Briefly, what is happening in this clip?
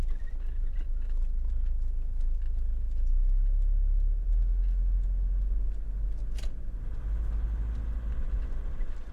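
Camper van driving along a street, heard from inside the cabin: a steady low rumble of engine and road noise.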